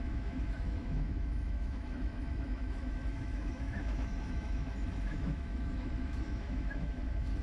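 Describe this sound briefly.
Creality K1C 3D printer running a fast print: a steady low rumble of the moving print head, with several steady whining tones over it and a few light clicks.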